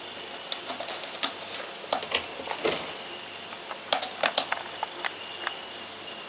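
A kitten's claws catching and scratching on a rope-wrapped scratching post as it paws at the post: faint, irregular clicks and scratches, bunched in two flurries, with the loudest near the middle.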